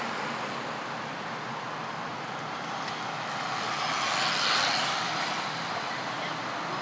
Soundscapes > Urban
Every year there is an event where several thousand people ride their bicycles around the city. This is one of the locations I chose to record, on a downhill near a freeway with some construction and pressure washing so there are various other sounds as well.